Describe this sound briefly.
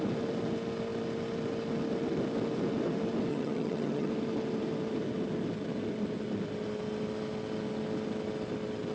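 2016 Kawasaki ZX-10R inline-four sport bike riding at speed with a steady engine note.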